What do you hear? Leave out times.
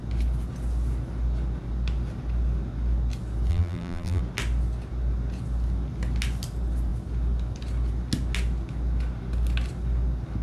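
Diamond painting pen tapping rhinestones onto the canvas.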